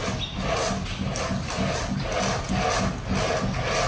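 Baby macaque whimpering softly in a quick, even series of short calls, about four or five a second.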